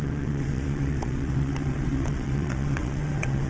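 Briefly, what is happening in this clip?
A steady low mechanical hum, like a motor or engine running.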